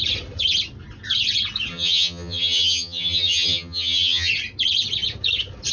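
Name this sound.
budgerigar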